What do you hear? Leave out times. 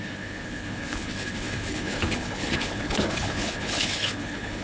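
A knife sawing through the baked crust of a seeded bread roll, in irregular scratchy strokes with a few sharper clicks, the knife touching the cutting board.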